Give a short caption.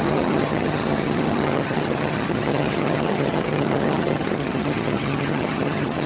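Wind blowing across a phone's microphone, with ocean surf behind it.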